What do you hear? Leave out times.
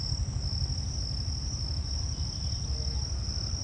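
A continuous, high insect trill, typical of crickets, steady throughout, over a constant low rumble.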